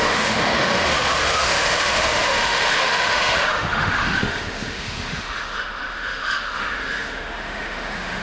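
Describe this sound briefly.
Sodi RT8 rental go-kart four-stroke engines buzzing as karts lap the track, the pitch rising and falling with throttle.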